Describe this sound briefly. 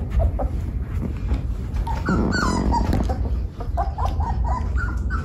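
Three-week-old Dogo Argentino puppies making small growls and whimpers as they wrestle and mouth each other in play, in several short bouts.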